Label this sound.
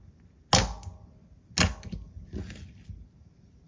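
slime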